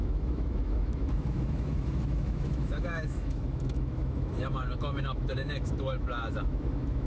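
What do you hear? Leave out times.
Steady road and engine noise inside a car cruising at highway speed: a loud, low rumble with no breaks. Faint voices come and go over it.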